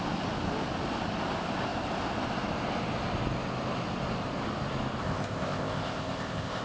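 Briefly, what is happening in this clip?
Paddlewheel showboat passing below: a steady low hum under a constant rushing wash of wind and churning water.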